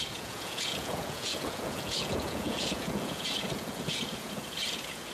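A low, thunder-like rumble that swells towards the middle, under a steady high tick repeating about three times every two seconds.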